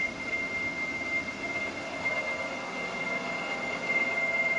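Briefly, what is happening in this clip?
Doosan Puma 500 CNC turning center running under power.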